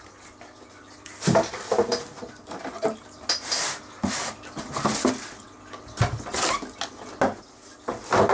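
Cardboard shoebox being opened and a pair of hiking boots lifted out and set down on a hard tabletop: a string of irregular scrapes, rustles and knocks.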